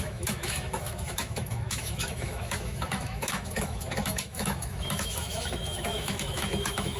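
Heavy knife chopping a spadefish into pieces on a wooden block: quick, irregular sharp knocks, a few a second.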